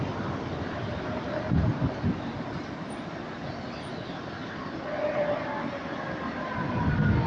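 Cars driving past on cobblestones, a few low thumps among them, and an approaching electric tram that grows louder over the last few seconds with a faint whine, gliding slightly in pitch, from its motors and wheels.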